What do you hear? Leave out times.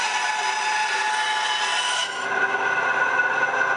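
Ryobi 9-inch benchtop band saw cutting through a wooden board: the blade rasps through the wood over the steady whine of the running motor.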